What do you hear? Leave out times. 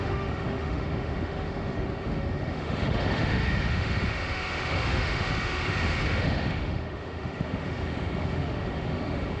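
Wind rushing over the microphone with engine and road noise from a two-wheeler riding through traffic.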